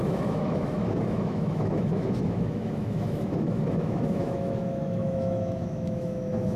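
Running noise heard inside a JR West 225-series electric train carriage: a steady rumble with a couple of sharp wheel clicks. From about halfway, a whine slowly falls in pitch.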